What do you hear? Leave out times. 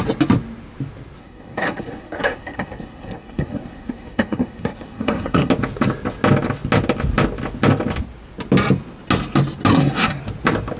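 Screws being driven by hand with a screwdriver into a metal compressor mounting bracket inside an icebox: irregular runs of clicks and knocks, broken by short pauses.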